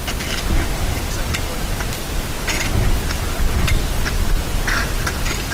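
Sharp, irregular clicks and short scrapes of ice tools and crampons striking the glacier ice wall, over a low rumble of wind on the microphone.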